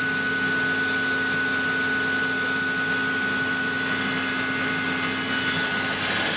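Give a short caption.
Mi-2 helicopter's twin GTD-350 turboshaft engines running, heard from inside the cockpit.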